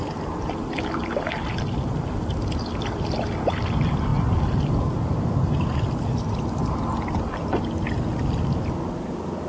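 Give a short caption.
Water trickling and splashing around a kayak, with small drips and ticks scattered through.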